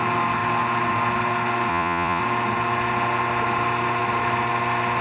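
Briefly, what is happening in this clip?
Motor drive and gear train of a homemade ornamental lathe running steadily, a constant whine of several steady tones, while it drives a pen through an eccentric-cam pattern.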